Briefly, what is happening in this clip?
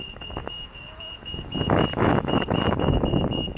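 Signal-controlled road crossing's audible signal.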